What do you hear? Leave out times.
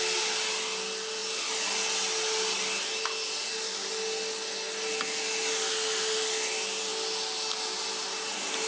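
Bissell CleanView Helix bagless upright vacuum cleaner running on carpet.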